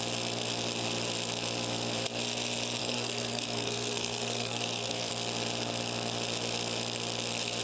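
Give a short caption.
Craftsman snowblower's engine running steadily as the machine clears snow and throws it from the chute, with a steady hiss over the engine tone. Picked up by a camera mounted on the handlebar.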